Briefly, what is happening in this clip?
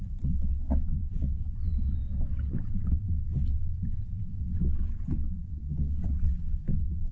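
Bass boat on the water: a steady low rumble with scattered knocks and thumps as a largemouth bass is handled on the front deck.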